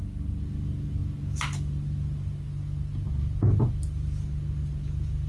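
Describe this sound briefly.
Scissors snipping the tip off a plastic piping bag.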